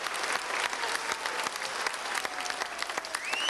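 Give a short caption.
Audience applauding, many hands clapping.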